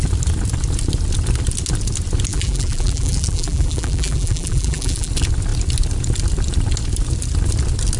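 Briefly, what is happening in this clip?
Wood logs burning in a fireplace: a steady low rumble of flames with frequent sharp crackles and pops scattered throughout.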